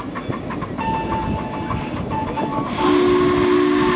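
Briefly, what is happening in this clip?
A 7.5-inch gauge live-steam 4-8-4 locomotive and its riding cars rumbling and clattering along the track.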